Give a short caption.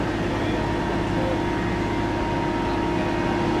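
Fire engines' diesel engines running their water pumps: a steady, unchanging mechanical drone with a constant hum over it.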